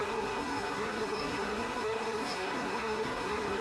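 808 nm diode laser hair-removal machine running with a steady hum.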